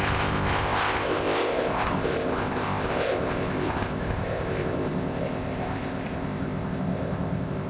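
Su-30MKI fighter jet's twin jet engines at take-off power as it lifts off and climbs away: a loud, steady rushing noise whose higher part thins out near the end.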